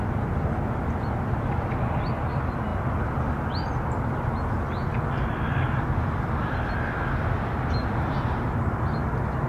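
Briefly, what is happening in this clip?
A crow cawing.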